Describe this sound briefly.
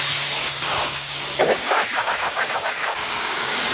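Kärcher pressure washer jet blasting grime off a boat's fibreglass deck.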